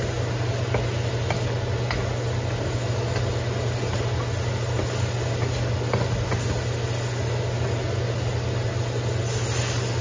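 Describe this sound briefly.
Beef and green beans sizzling in a wok while a wooden spatula stirs and scrapes through them, giving scattered light clicks over a steady low hum.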